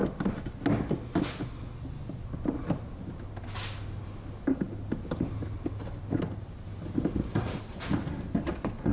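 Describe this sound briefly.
Irregular clicks, knocks and thumps of hands working plastic interior trim and covers at the base of a car's door pillar.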